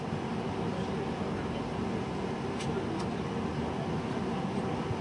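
Steady hum and rumble inside the cabin of a Boeing 777-300ER on the ground, with a few faint clicks.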